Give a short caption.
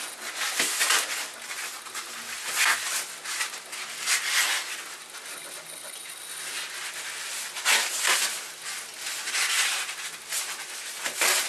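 Torn toilet paper scrunched and rustled under a bare foot.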